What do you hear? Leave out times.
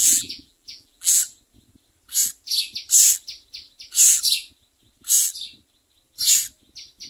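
Nestling birds begging in the nest.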